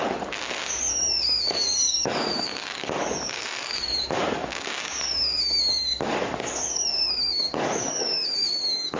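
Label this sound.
fireworks cake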